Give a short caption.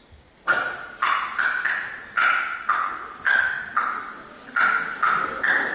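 Dripping sounds made with the mouth into a headset microphone.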